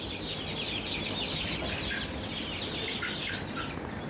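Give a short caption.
A brooder full of five-week-old chicks, Barred Plymouth Rocks, Golden Buffs and Easter Eggers, peeping and chirping continuously. A few louder single calls stand out now and then.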